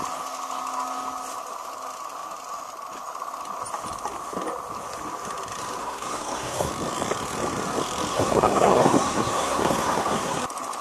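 Mountain bike rolling over a rough grassy trail: the bike's parts rattle and the tyres knock over the ground, with one sharp knock about three and a half seconds in and a rougher, louder stretch around eight and a half seconds in. Wind buffets the microphone throughout.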